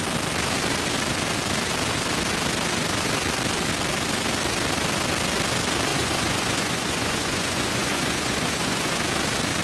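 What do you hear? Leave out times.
Loud, steady, unbroken noise of an indoor pool arena during a swimming race, with splashing and crowd noise smeared together by the hall's echo.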